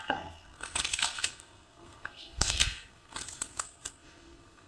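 Kitchen knife slicing a wedge of cabbage into fine shreds, cut in the hand with no board beneath: a run of faint, crisp cuts, with one louder cut a little under three seconds in.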